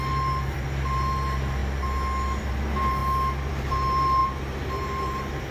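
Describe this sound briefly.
Diesel delivery truck engine running steadily at low speed.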